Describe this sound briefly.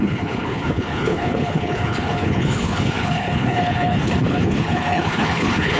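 Container freight train rolling past behind an electric locomotive: a steady rumble and clatter of wagon wheels on the track.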